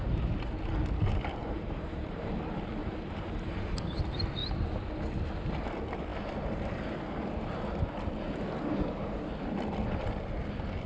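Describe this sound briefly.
Mountain bike riding over a dirt trail: tyres crunching and rolling on dust and loose gravel, with wind buffeting the camera microphone. Occasional sharp knocks and rattles from bumps.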